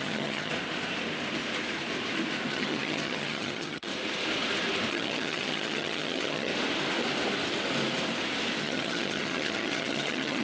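Model railway locomotives and wagons running on the track: a steady rolling rattle of small wheels on the rails. The sound breaks off for an instant about three and a half seconds in, then carries on a little brighter.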